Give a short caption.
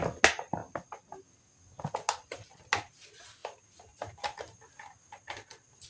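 Cooking oil crackling and spitting in a steel wok over a gas flame.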